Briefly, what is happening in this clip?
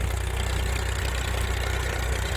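IMT 539 tractor's three-cylinder diesel engine running steadily under load while pulling a plough through the soil.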